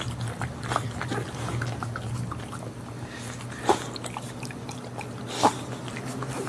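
Boxer mother dog licking her newborn puppies: soft wet licking and mouth sounds, with two sharper smacks about three and a half and five and a half seconds in, over a steady low hum.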